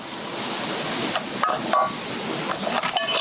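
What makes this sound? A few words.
campfire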